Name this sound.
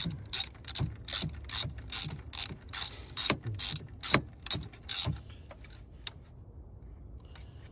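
ratchet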